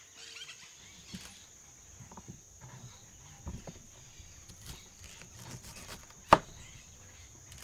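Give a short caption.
Rural outdoor ambience: a steady high-pitched insect drone with faint bird chirps.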